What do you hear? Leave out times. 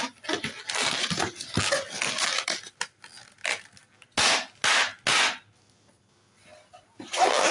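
Small latex balloons squeezed and twisted by hand.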